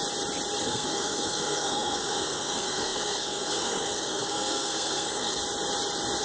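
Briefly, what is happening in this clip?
Aircraft jet turbines idling: a steady rush with a constant whine held over it, its level unchanging throughout.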